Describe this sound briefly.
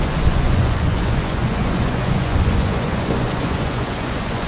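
Steady rain with rolling thunder.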